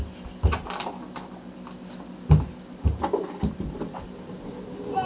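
A toddler's feet stomping on a rug-covered floor: a handful of dull thumps spread over a few seconds, with lighter knocks between them. A child gives a short high-pitched vocal near the end.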